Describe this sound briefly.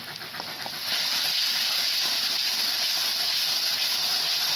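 Onions and saag paste sizzling in hot oil in a large kadhai.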